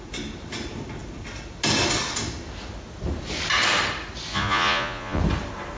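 Metal tools and loose bolts clattering on a wooden tabletop: two sharp clatters about two seconds apart, after a few faint clicks. Lighter knocks of footsteps follow.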